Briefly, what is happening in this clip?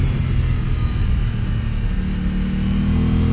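Aprilia RS660's 659 cc parallel-twin engine running under way.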